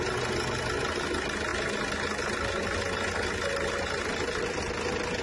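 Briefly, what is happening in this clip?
Renault 2.0 dCi four-cylinder common-rail diesel engine idling steadily, with its piezo injectors' return lines disconnected into bottles for a back-leak test.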